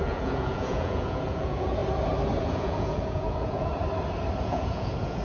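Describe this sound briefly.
A Washington Metro 7000 Series subway train departing and accelerating past, its wheels and running gear rumbling with high whining tones that drift in pitch.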